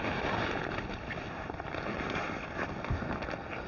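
Soft rustling and creaking of a Haven XL hammock tent's fabric and the inflated Therm-a-Rest air pad inside it as a man shifts his weight and sits up, with a few faint knocks in the second half.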